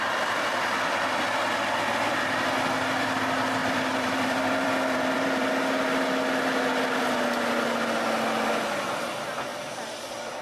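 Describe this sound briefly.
Tatra 813 eight-wheeled trial truck's diesel engine working hard under load as the truck climbs a steep muddy slope, with a steady whine over the engine noise.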